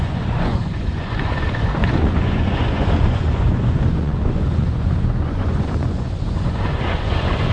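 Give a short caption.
Wind buffeting the microphone over skis rushing and scraping across snow on a run.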